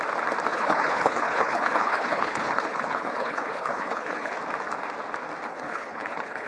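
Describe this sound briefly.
Audience applause.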